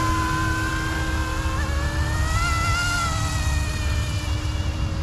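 Electric motors and rotor blades of a small YXZNRC F09 Black Hawk RC helicopter in flight, giving a buzzing whine. Its pitch rises about halfway through and then eases back down, over a low rumble.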